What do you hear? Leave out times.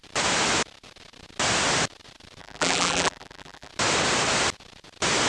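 Static hiss from a blank stretch of old videotape.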